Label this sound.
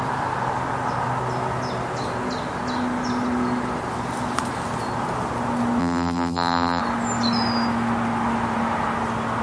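songbird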